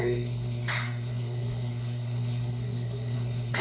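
Steady low hum of room noise, with a brief vocal sound just after the start and a single sharp tap about a second in. Speech begins just before the end.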